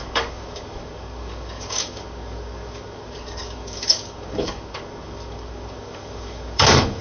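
Microwave door and bowls being handled: a few light clicks and knocks, then one loud thud near the end, as warmed bowls of oatmeal are taken out of the microwave.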